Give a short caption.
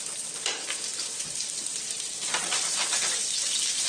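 A red snapper fillet frying skin-side down in hot oil in a nonstick pan, sizzling steadily.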